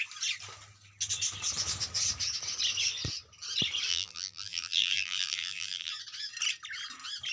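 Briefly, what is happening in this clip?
A flock of budgerigars chattering continuously in a breeding aviary, a dense mix of many small calls with a couple of brief lulls.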